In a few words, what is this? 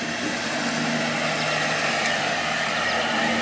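car engine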